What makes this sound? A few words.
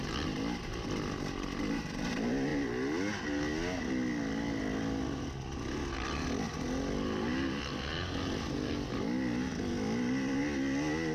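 dirt bike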